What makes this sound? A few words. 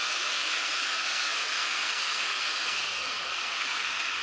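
stream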